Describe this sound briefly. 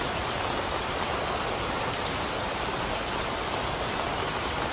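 Steady rain: an even, unbroken hiss with scattered sharp taps of single drops landing close by.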